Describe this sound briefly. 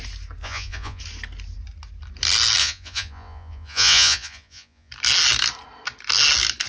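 Paper card stock being handled and slid about on a craft table, heard as several short, sharp rustles and scrapes.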